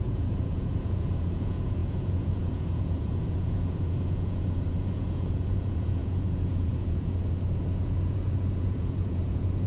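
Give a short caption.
Steady low rumble of a car cruising at highway speed, heard from inside the cabin: tyre and engine road noise with no change throughout.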